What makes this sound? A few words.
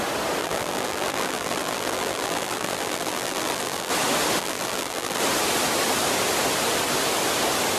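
ambient noise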